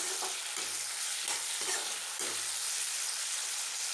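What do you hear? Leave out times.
Chopped mustard green stalks sizzling in hot oil in a kadhai while a perforated metal spatula stirs them, with several sharp scrapes and knocks of the spatula against the pan over the steady sizzle.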